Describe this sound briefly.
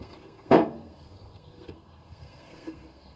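Small handling noises at an old engine's open distributor.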